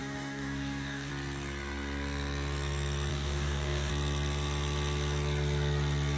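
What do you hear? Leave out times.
Small motorcycle engine held at high, steady revs with the rear tyre spinning in a stationary burnout on a patch of burning petrol.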